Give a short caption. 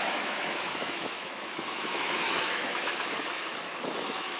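Hitachi Class 800 Azuma bi-mode train running through a station at speed on its underfloor diesel generator units: a loud, steady rush of wheels on rail and air as the coaches pass.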